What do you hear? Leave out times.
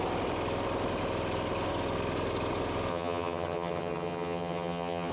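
Briggs & Stratton single-cylinder engine on a PowerWagon motorized dump cart, running steadily at idle.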